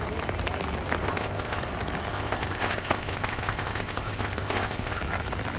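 Steady rain falling, with many sharp drop hits close by and a steady low rumble underneath.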